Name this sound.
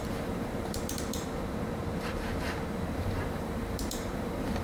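computer mouse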